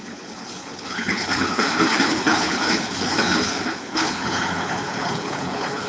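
SANY SY225 crawler excavator working: its diesel engine running under hydraulic load while the steel bucket digs into broken rock, with irregular clattering and scraping of stones.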